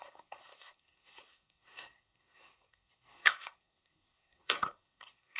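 Small plastic jar of facial pads being opened by hand: light rustling and scraping as the lid comes off, then a few sharp clicks and crinkles from about three and a half seconds in as the inner seal is peeled away.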